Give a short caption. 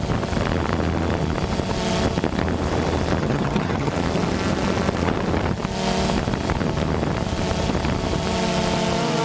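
Multirotor drone's electric motors and propellers humming, heard from the drone itself, with wind rushing over the microphone.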